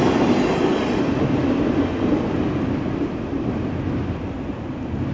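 The last flatcars of a freight train rolling past, a steady rumble of wheels on rail that fades as the train moves away.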